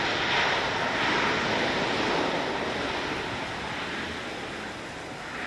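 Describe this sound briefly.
CFM LEAP-1B jet engines of a Boeing 737 MAX 9 rumbling as it slows and rolls off the runway.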